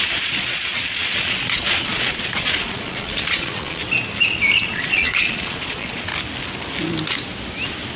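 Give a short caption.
Small birds chirping in short clusters over outdoor background noise.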